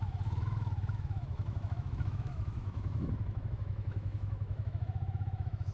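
Motorcycle engine running steadily at low speed, a constant low rumble, heard from on the moving bike.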